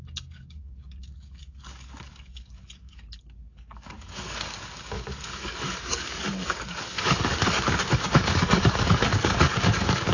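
Paper food wrapper crinkling and rustling, with a plastic takeout container being handled. The sound starts about three and a half seconds in and gets louder from about six and a half seconds in.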